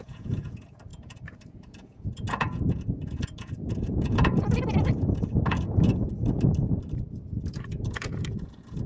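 Sharp metal clicks and clinks of a ratchet wrench and bolts as a seal housing is snugged onto the jack shaft of a Lufkin pumping unit gearbox, with a low uneven rumble underneath.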